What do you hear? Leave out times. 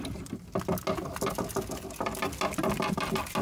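Folding net crab trap hauled out of the water into a boat.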